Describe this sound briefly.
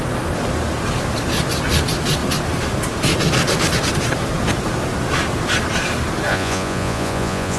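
Paring knife sawing through a lemon-glazed financier on a wooden cutting board.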